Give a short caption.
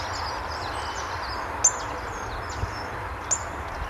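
Wild birds singing and calling: high chirps and trills from small songbirds come and go throughout.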